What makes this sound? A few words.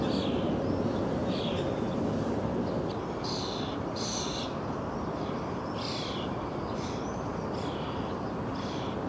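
bird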